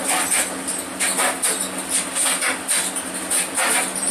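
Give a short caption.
Plastic hair-dye bottles being handled and squeezed as pink dye is squirted from a nozzle bottle into another: irregular short clicks and crinkles of plastic, over a steady low hum.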